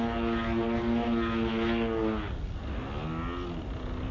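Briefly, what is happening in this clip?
Desert Aircraft DA-50 two-stroke gas engine of a large-scale RC aerobatic plane, running at high throttle.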